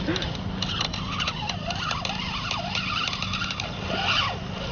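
Spinning reel being cranked to bring in a hooked channel catfish: a run of quick, irregular clicks from the reel over a steady low hum.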